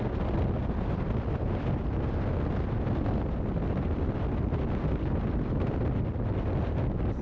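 Wind buffeting an action camera's microphone on a moving bicycle: a loud, steady rushing noise, heaviest in the low end.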